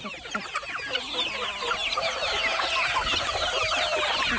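A large flock of free-range chickens clucking and chirping at once as they crowd in at feeding time: many short overlapping calls that grow gradually louder.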